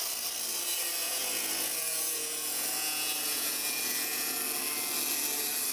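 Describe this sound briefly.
Angle grinder with a cutoff wheel coming up to speed and cutting through a pre-primed 12-gauge steel plate, a steady high-pitched grinding hiss.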